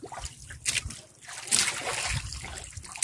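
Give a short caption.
Sea water sloshing and splashing against the hull of a small wooden outrigger boat, in uneven surges, with a few sharp knocks.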